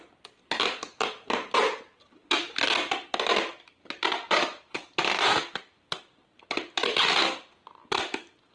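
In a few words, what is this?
adhesive tape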